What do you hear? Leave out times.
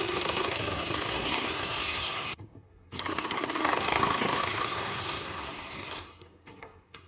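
Cordless electric ratchet running under load as it drives a bolt.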